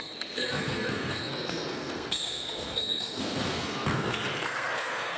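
Basketball bouncing on a gym court during a game, with short high squeaks and voices echoing in the hall.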